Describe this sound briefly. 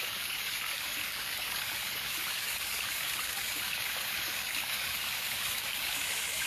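A small rock waterfall splashing into a backyard koi pond.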